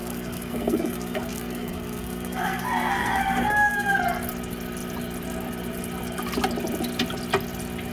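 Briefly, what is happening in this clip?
Steady hum from an aquarium's air pump, with occasional water splashes at the tank's surface.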